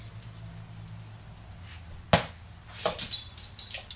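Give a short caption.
A dog's metal collar tags jingling and clicking as it walks across a concrete floor, over a low steady hum.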